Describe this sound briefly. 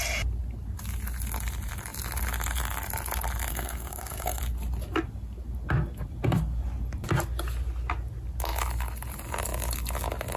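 Paper drip-coffee bag being handled on a mug: tearing and crinkling of the paper filter. Sharp knocks and clicks follow.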